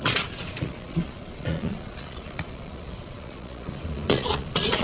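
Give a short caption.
A metal ladle and hard stones clacking and scraping against a porcelain bowl as stir-fried stones are served. The sound comes as several runs of sharp clinks with gaps between them.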